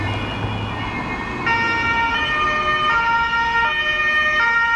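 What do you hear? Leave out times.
German two-tone emergency sirens (Martinshorn) sounding their alternating high-low notes as fire and rescue vehicles pass, with two or more horns overlapping out of step and traffic noise underneath.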